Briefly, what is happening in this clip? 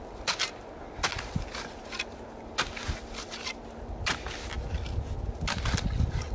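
A steel shovel blade is being driven into earth to dig a pit.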